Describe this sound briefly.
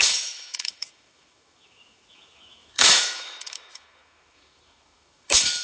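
Suppressed pistol firing subsonic ammunition.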